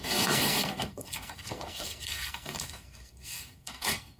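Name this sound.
paper trimmer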